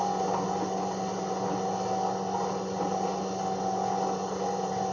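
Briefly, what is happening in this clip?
STC Swaroop domestic flour mill (aata chakki) running steadily, its electric motor and grinder milling wheat with a constant hum.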